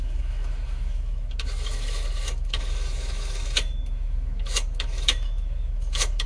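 Rotary dial of a black coin payphone being turned and let go: a series of separate sharp mechanical clicks, more of them in the second half, over a steady low hum.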